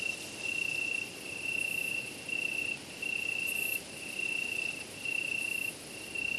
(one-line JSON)
{"title": "La Molière, Saint-Jean-du-Gard, France - Quiet Night in the Cevennes National Park - part 2", "date": "2020-07-16 01:00:00", "description": "Quiet night and crickets at Saint Jean du Gard in the Cevennes National Park.\nSet Up: Tascam DR100MK3/ Lom Usi Pro mics in ORTF.", "latitude": "44.12", "longitude": "3.88", "altitude": "325", "timezone": "Europe/Paris"}